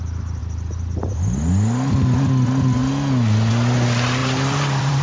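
Turbocharged Chrysler PT Cruiser's four-cylinder engine revving hard as the car ploughs through tall grass. The engine note climbs sharply about a second in, holds high under a growing rush of noise, and falls away just before the end.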